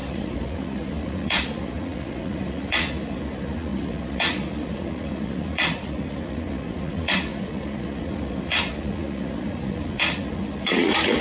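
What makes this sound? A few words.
metronome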